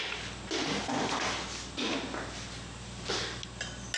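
Scattered knocks and clinks of kitchen utensils being handled, about one a second. The loudest comes near the end: a sharp metallic clink that rings on briefly.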